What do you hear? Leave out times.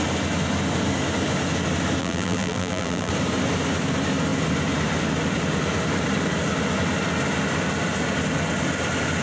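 Maxxi Bimo Xtreme 2.0 L rice combine harvester running steadily as it harvests, a continuous engine hum under the noise of its cutting and threshing works.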